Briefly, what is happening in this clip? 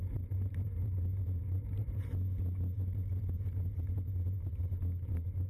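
Steady, loud low rumble picked up by a seat-post-mounted GoPro Hero 2 in its waterproof housing as the bicycle rolls over wet pavement, with a few faint ticks scattered through.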